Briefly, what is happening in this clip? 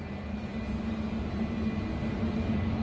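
Steady low machinery hum with a faint high whine above it, the running noise of an industrial cleaning line and its plant.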